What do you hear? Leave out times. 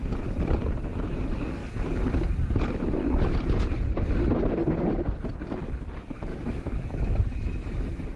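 Propain Spindrift enduro mountain bike ridden fast down a dirt forest trail: a steady rolling noise of tyres over dirt and roots, broken by many quick knocks and rattles as the bike hits the rough ground.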